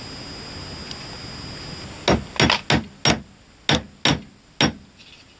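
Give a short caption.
Sharp clicks and taps of small gun parts being handled on a Hahn .45 BB pistol's opened frame and trigger guard.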